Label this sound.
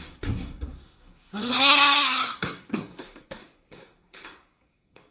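lamb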